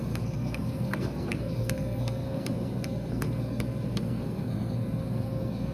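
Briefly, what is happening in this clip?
Hyundai mini excavator's diesel engine running with a steady low drone.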